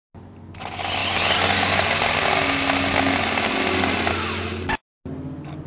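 Parrot Jumping Sumo minidrone driving on pavement: its small electric drive motors whine and its wheels roll, heard through its own onboard microphone. The sound is loudest from about a half to four and a half seconds in and cuts out to silence briefly a few times.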